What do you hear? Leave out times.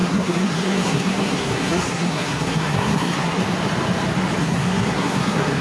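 A diesel railcar train arrives at the platform and runs slowly past, its engines and wheels making a steady low rumble.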